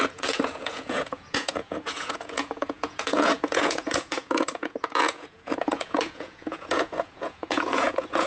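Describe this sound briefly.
Thin plastic water bottle crackling and crinkling as a small pointed knife saws and slices around its side, in short irregular scrapes with brief pauses. The user finds the knife not sharp.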